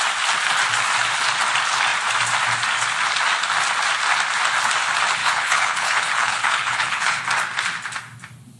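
Audience applauding, a dense even clatter of many hands clapping that dies away about a second before the end.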